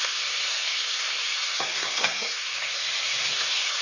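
Chicken pieces sizzling steadily in a frying pan in the fat rendered from their own skin, no oil added. About two seconds in, a spatula scrapes and knocks against the pan as the pieces are turned.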